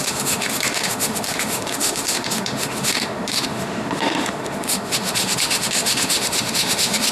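Toothbrush bristles scrubbing the metal air cap of an HVLP spray gun in rapid, irregular strokes, cleaning primer residue from it.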